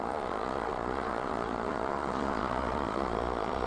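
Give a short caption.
Two diesel locomotives running light at low speed, their engines giving a steady rumble.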